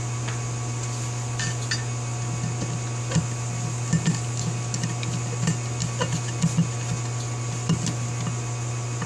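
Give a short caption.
Scattered light metallic clicks and taps as a screwdriver turns brass main jets into a Holley 4000 carburetor float bowl and the parts are handled, over a steady low hum.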